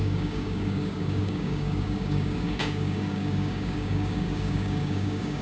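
Steady low hum of a regional electric train heard from inside its passenger car as it rolls slowly through a station, swelling and fading in a slow pulse, with a single sharp click about two and a half seconds in.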